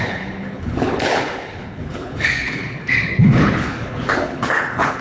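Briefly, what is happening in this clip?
Squash rally: the ball is struck by rackets and thuds off the walls in a run of sharp impacts, with short high squeaks of court shoes on the floor.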